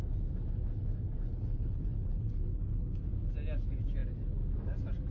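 Steady low rumble of a moving passenger train, heard from inside the carriage corridor, with a brief faint voice about three and a half seconds in.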